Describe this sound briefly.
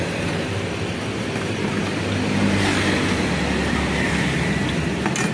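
Street traffic: motor vehicles passing on the road.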